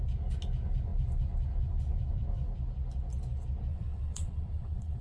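Steady low background hum with faint light clicks and taps from small model parts being handled, and one sharper click about four seconds in.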